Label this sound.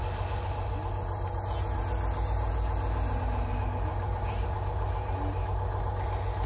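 RC excavator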